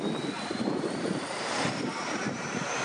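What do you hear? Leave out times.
Road traffic on a city street, a steady rumble, with a thin high whine that rises slowly in pitch throughout.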